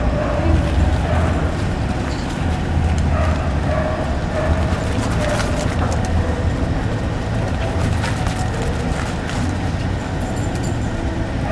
Cra., Medellín, Belén, Medellín, Antioquia, Colombia - Parque Perros
Se escuchan murmullos de personas, hay diferentes sonidos de perros, a lo lejos y de cerca, se escuchan tambien cadenas y el trotar de los animales, también se escucha el ruido de un motor y del aire. Se siente tambien una música a lo lejos. Tambien se escucha un avión a lo lejos.
Valle de Aburrá, Antioquia, Colombia, 1 September 2022, ~17:00